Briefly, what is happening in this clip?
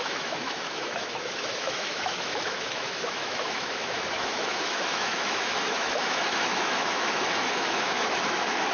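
Ocean surf breaking and washing over a rocky shore.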